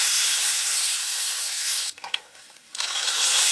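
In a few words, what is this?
table saw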